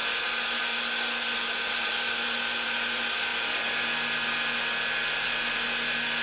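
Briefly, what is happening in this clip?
Nomura NN-32YB2 CNC lathe machining a brass part: the spindle turns the bar while a tool cuts it, a steady machine whine with a constant high tone.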